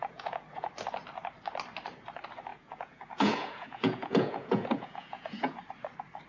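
Horse's hooves clip-clopping on cobblestones at about three to four steps a second, with a few loud wooden knocks from the carriage about three and a half to four and a half seconds in as its door and step are worked.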